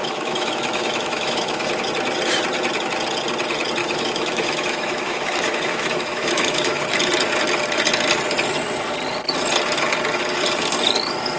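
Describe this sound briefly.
Electric drill boring holes through a solid wooden guitar body. The motor runs steadily as the bit cuts.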